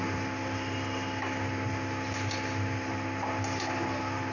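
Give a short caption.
Steady low electrical hum made of several steady tones, with a few faint scattered clicks.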